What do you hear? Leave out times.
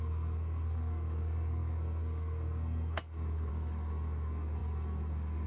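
Early-1980s Arctic Breeze OF12 12-inch table fan running: a steady low motor hum with a rush of air from the blades.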